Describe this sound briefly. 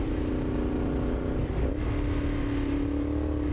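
Yamaha Tracer 7's 689 cc parallel-twin engine running through an aftermarket GPR exhaust under riding load.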